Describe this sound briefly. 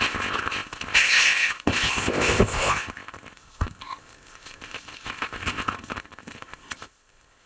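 Crackling, crunching noise on a waterproof action camera's microphone.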